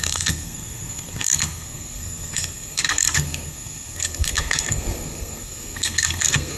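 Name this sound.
socket wrench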